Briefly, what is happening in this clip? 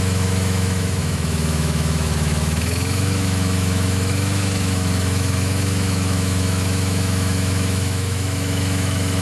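Briggs & Stratton single-cylinder four-stroke lawnmower engine running steadily through a long warm-up run.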